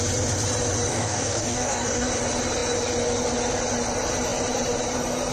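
Freight train's iron-ore gondola wagons rolling past on steel rails in a steady, continuous rumble, with the diesel locomotive's engine drone moving away.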